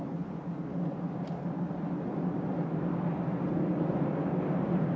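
Low steady rumble of traffic, growing slowly louder.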